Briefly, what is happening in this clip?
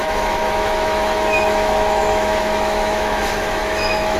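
JR 185 series electric multiple unit running at speed, heard from inside the carriage: a steady rumble of wheels on rail under a hum at a held pitch, with faint ticks now and then.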